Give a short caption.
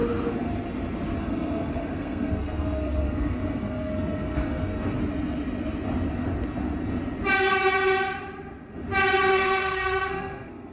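New York subway train running at speed, heard from inside an R142A car: a steady rumble with a faint motor whine that slowly falls in pitch.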